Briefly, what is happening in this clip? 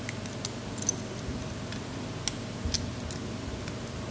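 Lock pick and tension wrench working the pins of a laminated steel padlock: scattered, irregular small metallic clicks and taps, over a steady low hum.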